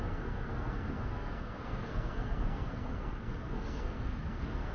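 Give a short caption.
City street traffic: cars passing on the road alongside.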